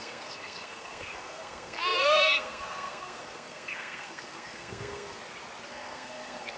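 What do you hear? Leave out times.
A sheep or goat bleating.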